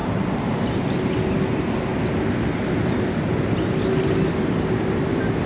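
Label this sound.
ambient noise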